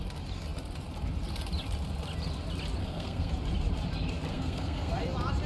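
Steady low outdoor rumble with faint, short chirps from a cage of small parakeets, and a murmur of voices in the background.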